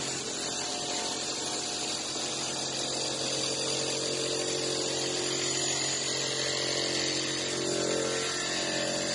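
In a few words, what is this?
milling machine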